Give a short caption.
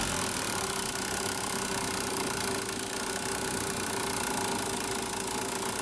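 Industrial overlock (serger) sewing machine running steadily as it stitches a seam through layers of fabric.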